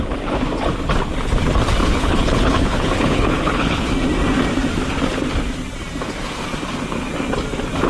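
Electric mountain bike rolling fast downhill over rough dirt trail: steady tyre rumble with frequent rattles and knocks from the bike, and wind on the microphone.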